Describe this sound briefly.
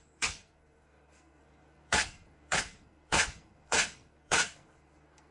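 Tire iron striking a steel pump-shotgun lock.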